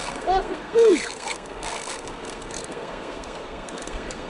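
Spinning reel being cranked as a jig is worked, its gears ticking under a steady noise of wind and water. About a second in, a short, loud sound falls in pitch, like a brief vocal cry.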